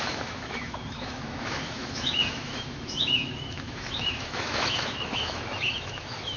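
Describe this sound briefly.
A large tarp sheet rustling and crinkling in bursts as it is handled and hung over a rope ridgeline.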